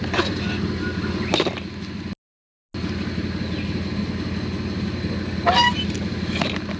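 A four-wheel drive's engine running steadily while driving a rough dirt track, with two sharp knocks and two short squeaks over it. The sound cuts out for about half a second early on.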